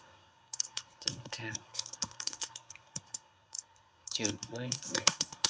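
Typing on a computer keyboard: irregular runs of keystroke clicks as code is entered, thinning out briefly past the middle.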